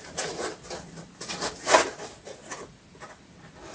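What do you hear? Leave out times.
Cut foam helmet pieces being handled: scattered light rubbing, scraping and tapping as pieces are held against the helmet shell and shuffled on newspaper.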